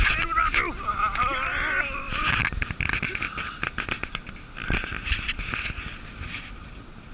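Dog sled running over packed snow: its runners scrape and the sled knocks and rattles over bumps in the trail. A wavering voice-like call, a person or a dog, sounds about a half to two and a half seconds in.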